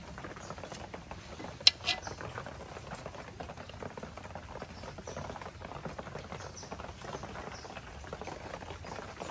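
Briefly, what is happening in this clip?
Light crackling, scraping and clicking of hand food preparation: metal spoons working sticky rice in a metal pot and banana leaves being handled.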